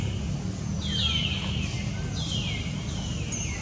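A series of high, whistle-like animal calls, each sliding down in pitch over about half a second, repeating roughly once a second, over a steady low rumble.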